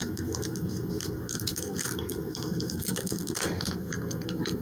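A candy wrapper being picked at and unwrapped by hand: scattered sharp crinkles and small tearing crackles, the loudest a little before three and a half seconds in.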